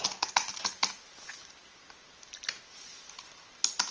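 Typing on a computer keyboard: a quick run of key clicks in the first second, then a few isolated taps, and another click near the end.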